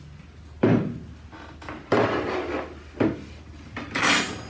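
Hard objects knocked and set down on a tabletop while the espresso machine and its parts are handled: a sharp knock about a second in, a clatter at about two seconds, another knock, and a clatter with a brief ringing edge near the end as the machine is taken in hand.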